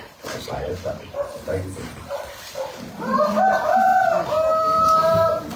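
A rooster crowing once, starting a little past halfway: a rising first part, then a long held note that breaks off near the end. Low voices murmur underneath.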